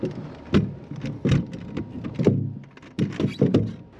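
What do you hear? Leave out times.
Aluminium rod-rack tubes and clamp collars knocking and clinking as they are handled and turned on the crossbar, a quick string of sharp knocks, some ringing briefly.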